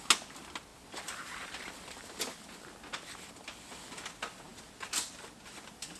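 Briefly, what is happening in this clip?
Titanium tent-stove chimney pipe being handled and fitted, giving off irregular light clicks and knocks.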